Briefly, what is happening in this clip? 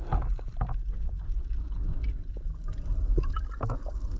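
Underwater sound picked up by a diver's camera: a continuous low, muffled water rumble with many irregular clicks and crackles as the diver and gear move over the reef.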